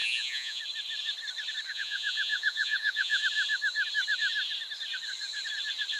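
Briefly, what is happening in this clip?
Tropical forest ambience.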